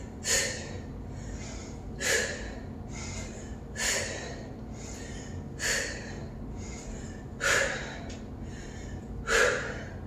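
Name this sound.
breathing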